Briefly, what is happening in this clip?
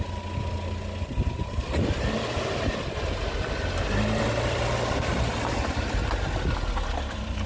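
Paykan sedan's engine idling.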